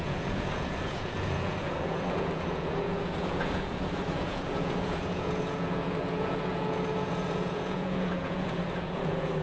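Scania K280UB city bus under way, heard from inside the passenger cabin: its rear-mounted 9.3-litre inline five-cylinder turbo diesel (Scania DC9) pulls steadily over road noise.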